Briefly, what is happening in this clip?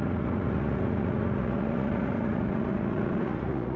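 Car engine and tyre noise heard from inside the cabin while driving on a highway.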